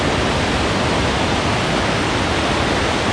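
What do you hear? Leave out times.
Steady, even rushing noise at a constant level, with no distinct events.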